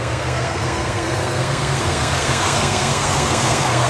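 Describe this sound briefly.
Dirt late model V8 race cars running around a dirt oval, first as the whole field heard together from trackside.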